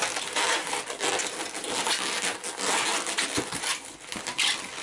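Inflated latex twisting balloons being twisted and rubbed against each other in the hands: a dense run of quick scratchy rubbing noises that thins out after about four seconds.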